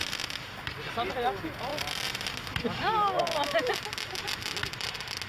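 Fireworks going off: three sharp cracks, about two seconds apart, with a spell of crackling around the middle.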